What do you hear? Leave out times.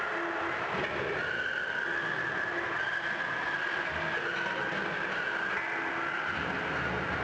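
Combat robots running in the arena: a steady high whine that drifts slowly up and down, over continuous rumbling noise, from Twister's spinning cylindrical shell weapon and the robots' drive motors.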